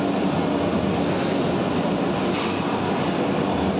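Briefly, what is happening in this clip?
Steady, loud noise of a busy kitchen, with huge cauldrons steaming over open wood fires.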